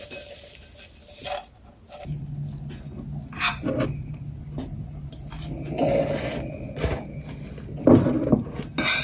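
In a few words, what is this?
spatula stirring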